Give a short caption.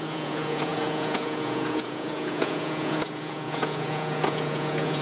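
Machinery running on an ammunition-loading factory floor: a steady hum with irregular clicks and ticks.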